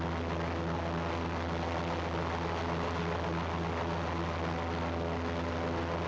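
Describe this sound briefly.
Shvetsov ASh-82T fourteen-cylinder radial engine of an Ilyushin Il-14, cowlings removed, running loud and steady in a ground run-up with the propeller turning.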